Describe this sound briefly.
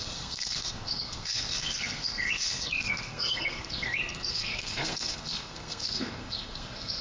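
Dry oak leaves rustling and crackling in short irregular bursts as a small dog noses and paws through a pile of them. A bird chirps repeatedly in the background in clusters of short falling notes.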